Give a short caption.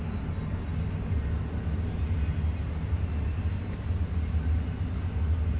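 Freight train passing: a steady low rumble with a few faint clicks.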